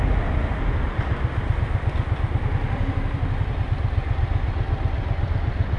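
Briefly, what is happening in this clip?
Motorcycle engine running at road speed with wind and road noise on the rider's camera.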